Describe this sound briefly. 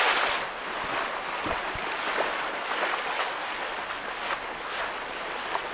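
Steady rush of wind and water around a Westerly Centaur sailing yacht reaching fast under sail, the hull hissing through the chop.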